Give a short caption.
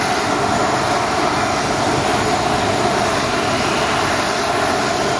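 Airbus A320 jet engines running at low taxi power as the airliner lines up on the runway, heard from a distance as a steady hiss and hum that neither rises nor falls.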